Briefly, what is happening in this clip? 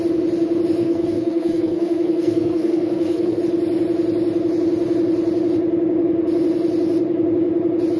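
Gravity-feed spray gun hissing as it sprays paint, the hiss stopping briefly a few times, over the steady hum of the air compressor feeding it.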